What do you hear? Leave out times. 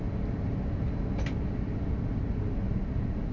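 Turboprop engines and propellers of a Bombardier Dash 8-Q200 running on the ground, heard from inside the cabin.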